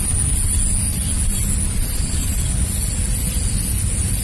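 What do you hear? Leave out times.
Open-air field ambience, mostly a steady low rumble of wind on the microphone.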